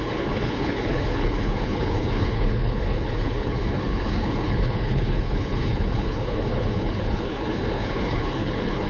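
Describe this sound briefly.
Steady rushing airflow noise inside the cockpit of an ASW 20B sailplane gliding in cruise, with no engine running.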